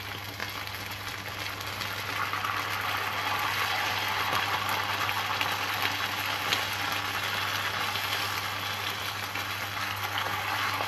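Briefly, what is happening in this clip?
Oil sizzling steadily as squares of rice-noodle sheet deep-fry in a pan, with a steady low hum underneath.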